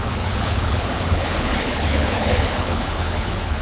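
Steady hiss of rain and traffic on a wet street, with a constant low rumble underneath.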